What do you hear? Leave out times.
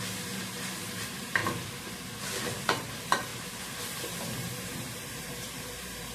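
Chopped onion and garlic sizzling in hot oil in a stainless steel pot while a wooden spoon stirs them, a steady frying hiss.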